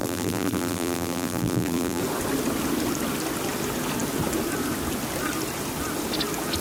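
Sea water lapping and splashing, with two low thumps about one and a half seconds in.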